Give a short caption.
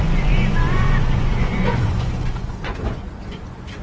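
Road vehicles driving past on a street: the low rumble of a pickup truck's engine and tyres.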